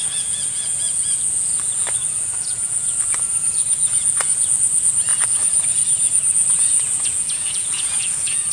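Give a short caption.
Outdoor rural ambience by the water: a steady, high-pitched insect chorus with scattered bird calls.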